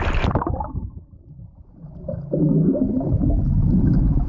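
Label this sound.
underwater water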